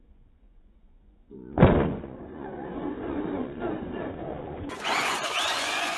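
Traxxas Slash 2WD RC truck landing from a jump with one loud thud about one and a half seconds in, then its brushed 12-turn Titan electric motor and drivetrain whining as it accelerates, rising in pitch and getting louder as the truck comes close.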